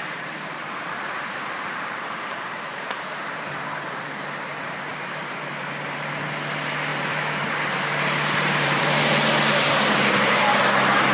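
Road traffic: a steady noise of cars, with a low engine hum from about three and a half seconds in, and one vehicle passing close, loudest about nine and a half seconds in.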